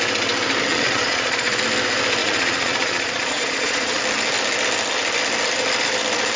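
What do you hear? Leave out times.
Electric hand mixer running steadily, its two beaters whipping egg whites to a foam in a bowl.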